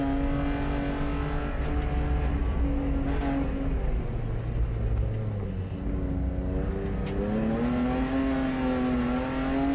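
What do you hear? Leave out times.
BMW E36 320i's 2.0-litre straight-six racing up a hillclimb, revs climbing through the gears.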